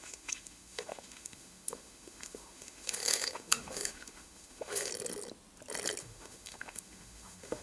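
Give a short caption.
Close-miked chewing of a sushi roll topped with chuka seaweed salad, with many short sharp mouth clicks and smacks.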